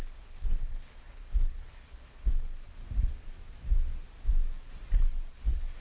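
Footsteps walking on the log deck of an old wooden bridge, heard as dull low thuds carried through a body-worn camera, about three every two seconds.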